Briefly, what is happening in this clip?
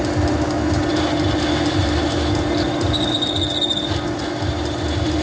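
Metal lathe running steadily with the tool cutting the spinning workpiece: a steady machine hum over a low rumble.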